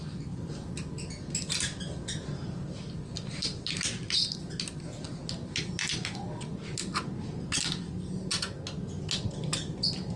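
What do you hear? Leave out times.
Thin copper foil crinkling and crackling, with small plastic clicks, as it is pressed and smoothed by hand onto a plastic controller's phone holder.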